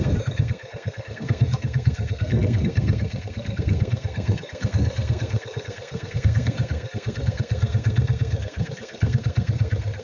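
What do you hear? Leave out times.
Small fishing boat's engine running steadily under way, a low drone that rises and dips irregularly.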